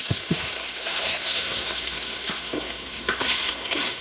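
Hot oil sizzling in a #12 cast iron skillet while a metal spatula scrapes fried okra and squash in cornmeal out across the pan, with two sharp knocks of the spatula near the start.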